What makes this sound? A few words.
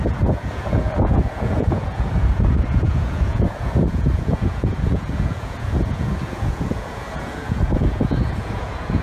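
wind noise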